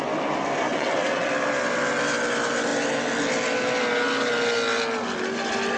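Racing powerboat engine running hard as the boat speeds past. Its pitch slowly falls and drops more noticeably about four and a half seconds in.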